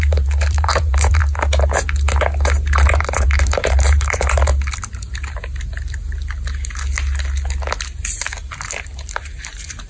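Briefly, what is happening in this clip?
Hands squeezing and rubbing thick foam lathered from a Pears soap bar, a wet squelching crackle of bursting bubbles.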